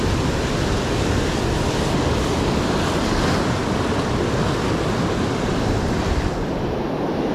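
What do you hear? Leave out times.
Rough sea surf breaking on a rocky shore: a steady, unbroken rush of water.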